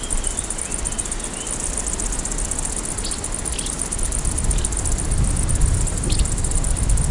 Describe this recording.
Salto de Castro, ambiencia diurna. Mapa sonoro do Rio Douro. Soundscape of Slato de Castro. Here the Douro meets Portugal for the first time. Douro River Sound Map